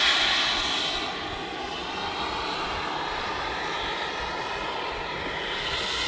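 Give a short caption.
Turbine jet engine of a 1:8 radio-controlled F-35B model in flight: a steady jet whine and rush whose tone sweeps and shifts as the plane moves.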